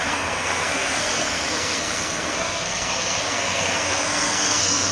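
A steady rush of distant engine noise with a low hum, easing off near the end. A faint high insect trill sets in near the end.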